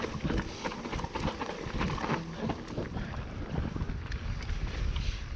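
Mountain bike riding fast down a dirt singletrack: tyres on dirt and leaf litter, with the bike knocking and rattling over bumps throughout, and wind buffeting the microphone.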